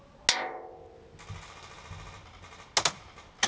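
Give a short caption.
Airsoft gunfire.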